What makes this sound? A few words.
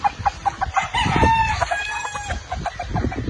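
rooster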